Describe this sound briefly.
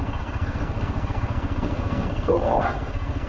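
Royal Enfield Himalayan's single-cylinder engine running steadily as the motorcycle is ridden along a rough dirt track.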